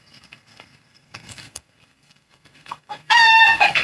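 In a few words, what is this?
rooster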